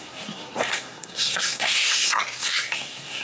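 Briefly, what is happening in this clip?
Pages of a hardcover picture book being opened and turned by hand.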